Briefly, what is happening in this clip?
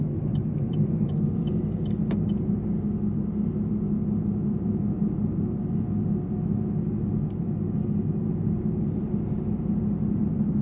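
Inside the cabin of an Opel Insignia 1.6 CDTI, its four-cylinder diesel and the road make a steady low hum.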